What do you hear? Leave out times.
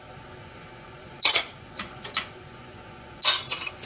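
Ceramic bowls and plates clinking against each other and against the wire racks as they are loaded into a dishwasher drawer.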